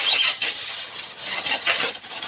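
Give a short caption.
Plastic wrapping rustling and crinkling as a wrapped statue is pulled and worked loose from a tight styrofoam packing insert, with short scrapes and clicks of plastic rubbing on the foam.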